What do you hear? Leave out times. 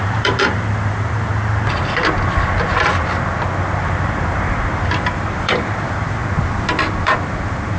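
Scattered metal clanks and taps from hands and tools working on the steel bed of a Wood-Mizer LT35 portable sawmill.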